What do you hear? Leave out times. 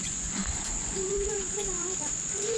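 Steady, high-pitched chorus of summer insects buzzing without a break, with quiet voices now and then.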